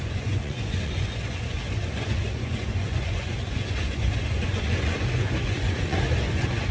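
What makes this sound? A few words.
rumble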